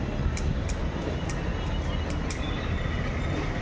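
A heavy knife chops once into fish on a wooden block at the very start, followed by a few light ticks, over a steady low rumble of background noise.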